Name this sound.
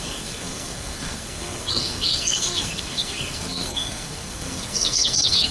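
bird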